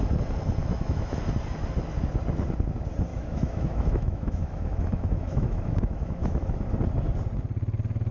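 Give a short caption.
Open-cab utility vehicle driving along a road: a dense, uneven rumble and rattle with wind buffeting the microphone.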